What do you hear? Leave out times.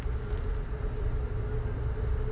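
Steady low rumble of a moving passenger train heard from inside the car, wheels running on the rails, with a steady mid-pitched hum over it.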